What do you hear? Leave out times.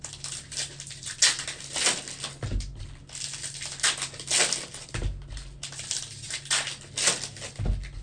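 Foil wrappers of 2021 Bowman Hobby baseball card packs being torn open and crinkled by hand, with cards flicked and shuffled.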